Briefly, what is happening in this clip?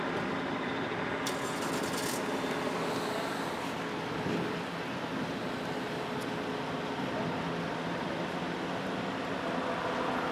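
Steady drone of idling vehicle engines, with road traffic passing by and swelling several times.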